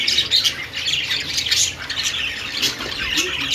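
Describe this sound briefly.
A flock of caged budgerigars chirping and chattering all at once, a dense, continuous twittering that never breaks.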